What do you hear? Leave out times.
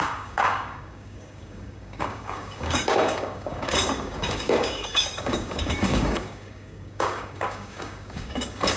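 Hozelock hose reel's hard plastic parts being taken out of a cardboard box and set down: irregular knocks, clatters and rustling as the pieces bump against each other and the box.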